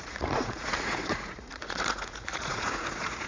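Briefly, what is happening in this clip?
Close rustling and crinkling handling noise on the microphone, with many irregular sharp clicks and crackles.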